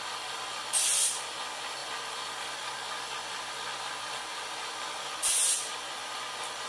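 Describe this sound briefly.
Homemade bandsaw blade sharpener running.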